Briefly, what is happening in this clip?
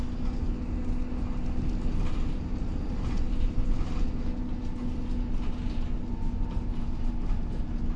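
Alexander Dennis Enviro400 double-decker bus on a Dennis Trident chassis under way, heard inside on the upper deck: a steady diesel engine drone with road rumble and frequent rattles and knocks from the bodywork and fittings.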